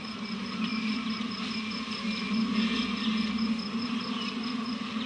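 Recorded buzzing of disturbed African honeybees played back through a speaker: a steady, slightly wavering buzz, with a high pulsing trill and faint chirps in the background.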